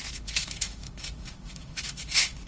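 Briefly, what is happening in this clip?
Metal hose clamps clinking, rattling and scraping as they are handled and tightened around a carbon-fibre exhaust guard and a motorcycle's exhaust header pipe: irregular sharp metallic clicks and jingles.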